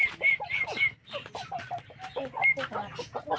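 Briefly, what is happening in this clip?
Aseel chickens clucking.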